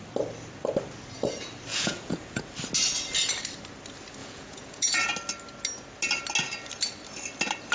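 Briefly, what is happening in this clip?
Metal clinks and knocks of a gear puller and hand tools worked against an air compressor's spoked belt pulley, coming in clusters. A couple of the knocks ring on briefly.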